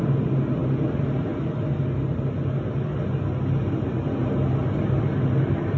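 F-35B jet hovering for a vertical landing: the steady, loud roar of its F135 engine and lift fan, with a strong, even low hum underneath.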